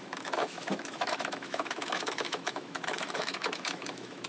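Hand screwdriver turning a screw into a white flat-pack furniture panel: a run of small, irregular clicks and ticks, several a second.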